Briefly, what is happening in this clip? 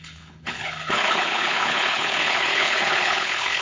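Cordless drill driving a screw into a timber workbench frame.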